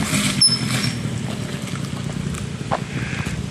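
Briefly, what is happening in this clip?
50cc scooter engine idling steadily.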